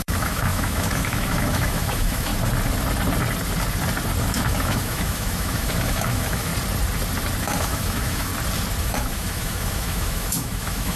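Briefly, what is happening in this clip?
Cream sauce simmering in a frying pan and water boiling in a small pot on the stove: a steady sizzle.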